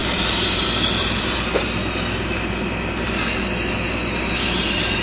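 Sword blade being worked by hand across a wet 1000-grit Shapton Kuromaku whetstone: steel rubbing on stone, steady and even.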